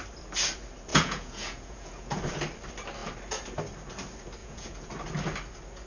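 Scattered knocks, clicks and rustles of people moving about and handling things at office desks, with the sharpest knock about a second in.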